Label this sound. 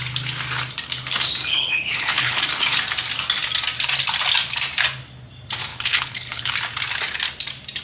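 aluminium foil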